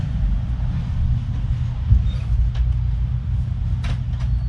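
Steady low rumble of a passenger ferry's machinery, heard through the hull inside a cabin, with a few faint clicks over it.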